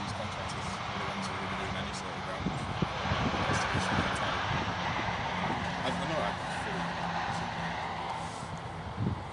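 Indistinct voices over a distant engine drone that swells in the middle and then fades.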